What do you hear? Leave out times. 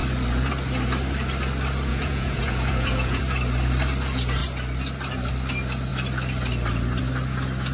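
Bulldozer's heavy diesel engine running steadily, with occasional metallic clanks.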